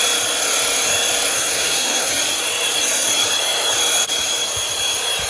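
Handheld cordless vacuum cleaner running steadily with a high whine as it is worked over a car's footwell carpet mat.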